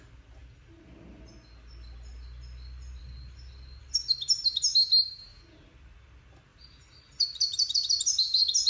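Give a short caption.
European goldfinch singing: four bursts of rapid, high twittering trills.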